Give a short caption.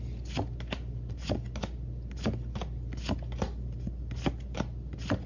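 Pokémon trading cards being flipped one at a time from the front to the back of a hand-held pack.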